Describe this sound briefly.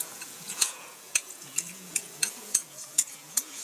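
Chopsticks clicking against a ceramic bowl while eating from it: about ten sharp, irregular clicks.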